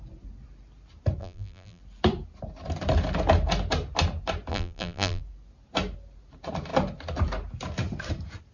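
Cat clawing at a sisal-rope scratching post: quick runs of scratchy clicks, with a couple of single thumps of its body against the post and its wooden base board before the clawing starts.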